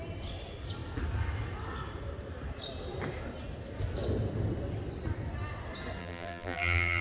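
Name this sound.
scoreboard buzzer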